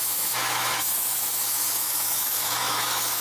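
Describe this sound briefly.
Bench belt sander running steadily with its motor hum.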